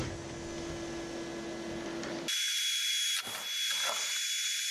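Mosquito Magnet Patriot Plus trap's blower fan running with a steady hum and whine during its startup cycle. A little past halfway the low hum cuts out abruptly, leaving a high hiss with a thin steady whistle.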